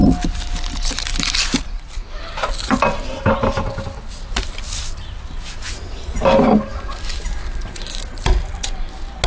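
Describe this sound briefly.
Onions being peeled by hand with a kitchen knife: dry onion skins tearing and crackling as they are cut and pulled away, with small knife scrapes. There are a few louder knocks.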